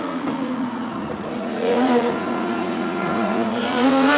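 Racing engine of an open-cockpit sports prototype race car, revs easing slightly through a corner, then rising as it accelerates out, getting louder over the last second.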